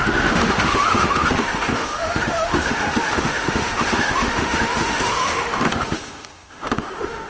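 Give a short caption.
Traxxas Summit RC truck's electric motor whining, its pitch wavering up and down with the throttle, over a dense rattle of drivetrain and tyres crackling through dry leaves and brush.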